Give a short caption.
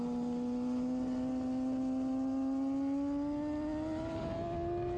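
Sport motorcycle engine at full throttle on a track lap.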